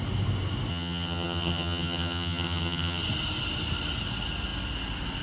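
Greater Anglia electric multiple unit moving slowly alongside the platform: low rumble of wheels on the rails with a steady high whine, strongest in the middle.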